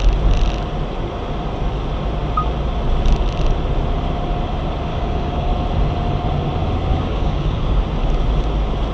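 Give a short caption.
Steady rumble of a car driving on wet roads, heard from inside the cabin through a dashcam microphone, with a few brief clicks and knocks.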